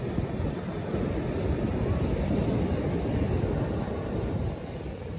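Sea surf: high waves breaking and washing up the sand in a steady rush, swelling a little in the middle and easing off near the end.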